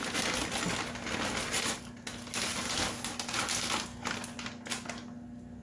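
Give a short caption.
Plastic bag crinkling as diced chicken chunks are shaken out of it into a ceramic baking dish, with many small clicks.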